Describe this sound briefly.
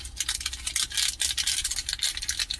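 Small plastic sachets of seasoning and sesame oil being torn open and squeezed into a paper cup of instant beef porridge.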